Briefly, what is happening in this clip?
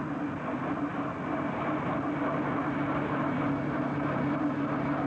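Motorcycle engine running steadily with rushing wind and road noise, from a camera motorcycle pacing close beside a time-trial cyclist. It grows gradually louder.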